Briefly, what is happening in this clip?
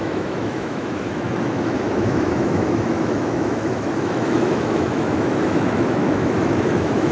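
Sea surf washing onto a sandy beach, a steady rush of breaking waves that swells and eases slowly in loudness.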